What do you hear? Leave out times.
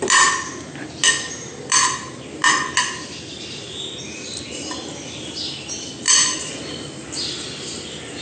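Steel spoon clinking against a frying pan while stirring melting butter.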